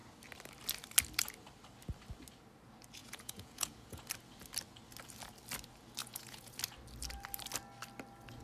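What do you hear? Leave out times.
Fingers poking and squishing thick green slime, giving a run of irregular sharp wet clicks and pops.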